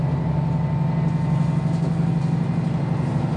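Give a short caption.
KiHa 54 diesel railcar under way, heard from inside the passenger cabin.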